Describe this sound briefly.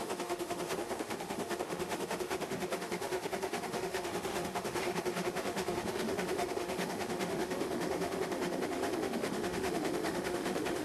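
Two-foot-gauge steam locomotive No. 10 running along the track, heard close up from the front of the engine.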